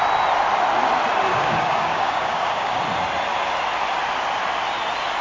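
Steady noise without pitch, like a hiss, that cuts off suddenly at the very end of the track.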